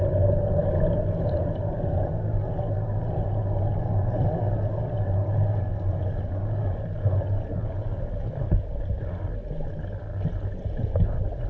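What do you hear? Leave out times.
Muffled rushing and gurgling of water heard from underwater, as a swimmer moves through a clear freshwater spring.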